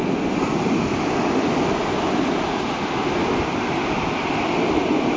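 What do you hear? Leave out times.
Ocean surf breaking and washing up the beach, a steady rushing noise, with wind rumbling on the microphone.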